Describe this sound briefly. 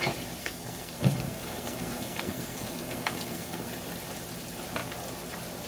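Chicken wings frying in shallow oil in a skillet, with a faint, steady sizzle and scattered small pops.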